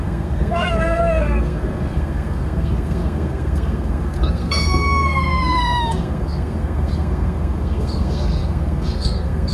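Young cats meowing: a short meow about half a second in, then a longer, higher meow that falls slightly in pitch around four and a half seconds in.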